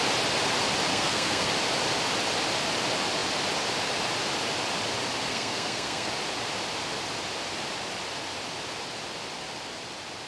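Water rushing over a river weir in an even, steady wash of noise that slowly fades out over the second half.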